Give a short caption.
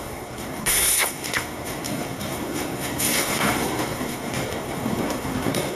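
Young quarter horses loping and trotting loose on dirt arena footing: a scatter of dull hoofbeats.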